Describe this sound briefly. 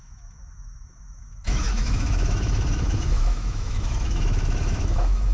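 Robinson R44 helicopter's six-cylinder Lycoming piston engine being started, heard from inside the cabin.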